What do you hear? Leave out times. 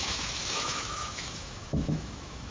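A cloth rubbing and rustling as it wipes egoma oil over a chestnut wooden spoon.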